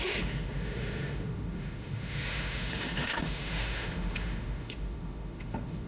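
A person quietly chewing French fries, with two short noises right at the start and a single sharp click about halfway through.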